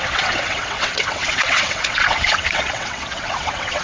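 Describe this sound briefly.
Shallow water trickling in a small channel, with light splashes and clicks as hands work in the water around a woven bamboo fish trap.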